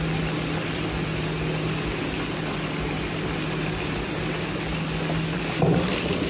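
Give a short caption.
Homemade drinking-water-bottle washing machine running: a steady motor hum while a 20-litre bottle spins against a stiff brush in soapy water, scrubbing its outside.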